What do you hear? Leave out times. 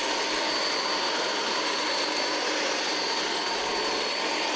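Atlas 40-volt cordless electric hedge trimmer running steadily while cutting a shrub, its motor and reciprocating blades giving a constant high whine.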